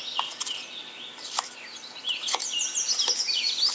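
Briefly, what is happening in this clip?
Birds chirping and twittering, with many sharp little clicks and scrapes from a small metal trowel scooping sand and scattering it onto a plastic pond liner.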